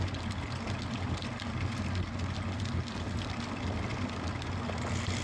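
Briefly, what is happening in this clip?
Steady low rumble of a moving bicycle picked up by its handlebar-mounted action camera: tyres rolling on paved path and air rushing past the microphone, with scattered clicks and rattles.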